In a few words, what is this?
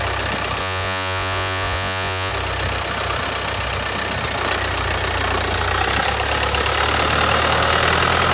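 tractor engine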